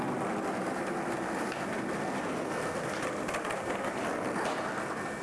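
Skateboard wheels rolling over paving stones: a steady rumble with a few sharp clicks as the wheels cross the joints.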